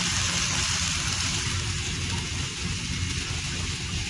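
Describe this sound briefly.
N scale Amtrak model trains running close by: a steady hissing rattle of small metal wheels on the rails, with a faint motor whine.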